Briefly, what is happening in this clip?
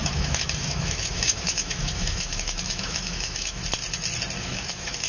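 Electric arc welding a steel flange onto a pipe elbow: the arc crackles steadily with dense rapid clicks.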